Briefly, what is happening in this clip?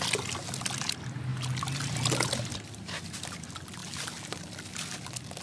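Soaked sand-cement chunks being squeezed and crumbled by hand in a metal basin of water: sloshing, pouring and trickling as wet grit breaks apart and falls back into the water, with several louder splashes.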